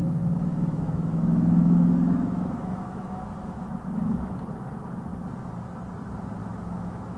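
Car engine and road drone heard from inside the cabin as the car accelerates from about 23 to 45 mph. It is loudest about one and a half seconds in, then settles to a steady lower drone.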